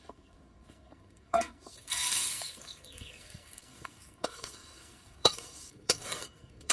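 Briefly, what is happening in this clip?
Dry-roasted mung dal tipped out of a metal karahi into a steel bowl.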